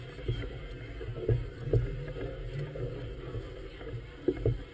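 Choppy river water lapping and slapping against the hull of a moored floating clubhouse, a steady low rumble broken by several sudden dull thumps, two around the two-second mark and a cluster near the end.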